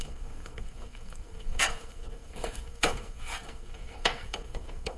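Scattered light clicks and scrapes of fingers working a Pentium MMX chip in its Socket 7 ZIF socket to pull it out. The sharpest clicks come about two, three and four seconds in.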